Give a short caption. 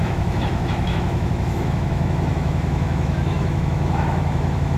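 Heavy diesel engine running steadily with a low drone.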